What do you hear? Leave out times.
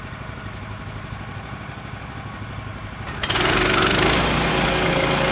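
Woodland Mills HM126 portable bandsaw mill's gas engine idling.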